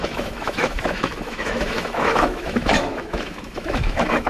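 Mountain bike riding down rough singletrack: tyres crunching over dirt and stones, with an irregular clatter of knocks from the bike over a steady low rumble.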